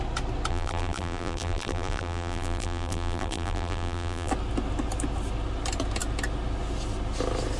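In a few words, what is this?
car buttons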